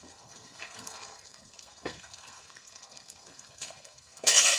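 Chicken curry bubbling and sizzling in an open kadai over a wood-fired clay chulha, with a few faint crackles from the burning wood. A loud hiss lasting about half a second comes near the end.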